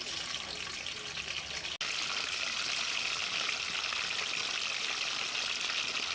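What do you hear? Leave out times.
Small fish deep-frying in hot oil in a wok.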